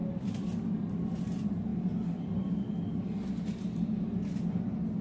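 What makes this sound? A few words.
knife cutting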